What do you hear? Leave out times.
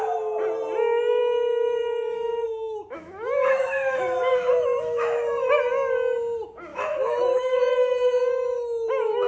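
A dog howling in long, wavering drawn-out notes, one after another, with only brief breaks.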